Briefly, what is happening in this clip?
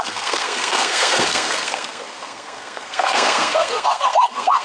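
River water splashing and sloshing as a person wades and thrashes his arms through it.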